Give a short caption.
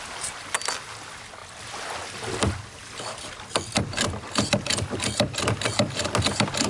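Hand pop-rivet tool squeezed over and over, its jaws clicking and knocking as it pulls blind rivets to fix a metal foot to a plastic kayak deck. The clicks come in irregular clusters over a steady hiss.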